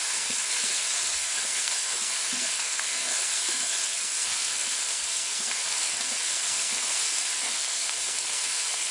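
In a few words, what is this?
sizzle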